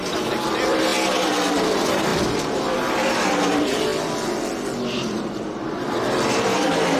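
Several NASCAR K&N Pro Series stock cars' V8 engines at racing speed, running as a close pack, their pitch rising and falling as they go through the corner and by. The sound swells about one and a half seconds in and again near the end.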